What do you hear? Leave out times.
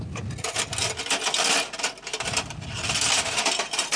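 Kitchen knife work.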